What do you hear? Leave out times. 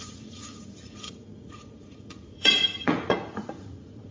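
Spatula scraping a spice marinade around a ceramic platter.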